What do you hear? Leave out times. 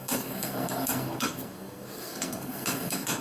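Scattered, irregular light metallic clicks and clinks of a hex key working socket head cap screws that nip steel fixture plates down onto a lathe carriage.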